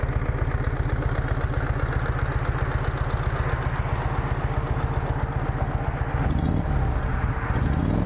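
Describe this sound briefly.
1998 Harley-Davidson Ultra Classic's fuel-injected Evolution V-twin idling steadily through its stock exhaust with a lumpy, even beat.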